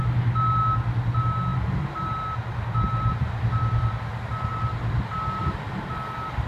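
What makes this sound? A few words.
backup alarm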